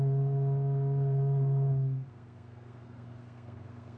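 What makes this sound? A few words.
ship horn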